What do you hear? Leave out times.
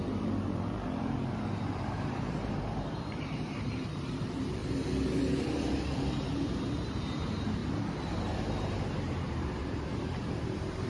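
Road traffic: motor vehicles passing on a city street.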